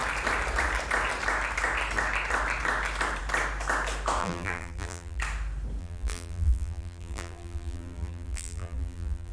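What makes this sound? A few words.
audience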